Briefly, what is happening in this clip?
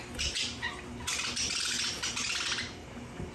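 Budgerigar chatter.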